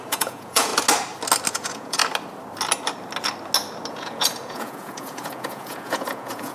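Small metal clicks and taps of a hex key, screws and washers being handled as bolts are started by hand, irregular, with a few sharper clicks about half a second in.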